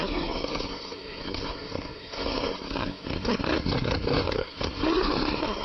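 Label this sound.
cat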